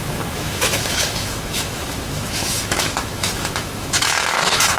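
Paper pages of a coloring book being handled and turned: a few faint paper ticks, then a louder rustle near the end as a page is flipped over.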